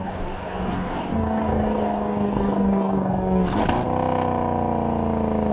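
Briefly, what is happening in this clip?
Mercedes-AMG C63 Black Series' 6.2-litre V8 pulling along on the road at moderate revs, the engine note sagging slowly and picking up again with the throttle.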